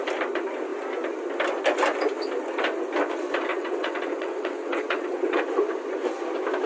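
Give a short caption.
JCB backhoe loader working its rear bucket, the engine running steadily while broken asphalt chunks clatter and knock under the bucket again and again.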